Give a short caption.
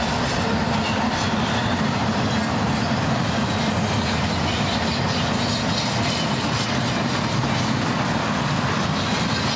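Double-stack intermodal container train rolling past, a loud, steady noise of steel wheels on the rails.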